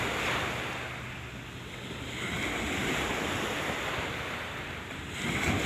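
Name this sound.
waves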